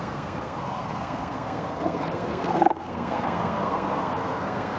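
Young male northern elephant seals calling at each other, open-mouthed as they spar. The loudest call comes a little under three seconds in and cuts off abruptly.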